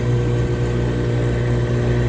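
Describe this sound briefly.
Mercury 110 two-stroke outboard motor running under way, pushing the boat along.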